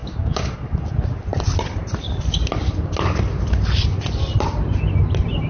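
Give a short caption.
Pickleball rally: sharp, irregularly spaced pops of paddles striking a plastic pickleball.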